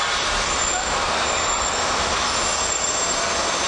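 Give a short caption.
Steady, even machinery noise with a strong hiss and no distinct beats or knocks.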